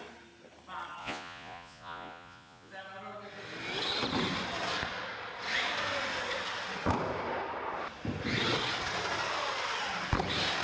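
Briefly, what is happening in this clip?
Radio-controlled monster truck driving and jumping on a concrete floor: a steady rush of motor and tyre noise broken by repeated sharp knocks as it lands and bangs into things, with people talking in the background.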